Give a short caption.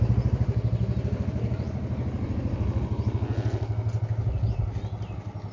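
Small motorcycle engine running while being ridden.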